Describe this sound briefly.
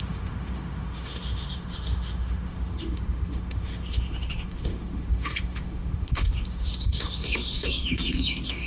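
Small songbirds chirping and twittering at a backyard feeder, with scattered sharp taps.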